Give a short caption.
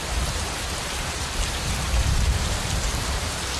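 Steady rain with thunder rumbling several times.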